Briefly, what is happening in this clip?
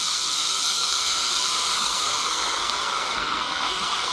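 Car wash water spray hitting the car's body and windows, heard from inside the cabin as a steady rushing hiss.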